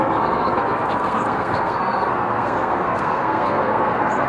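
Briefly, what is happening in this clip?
Steady roar of distant freeway traffic, an even wash of sound that holds level throughout, with a few faint bird chirps above it.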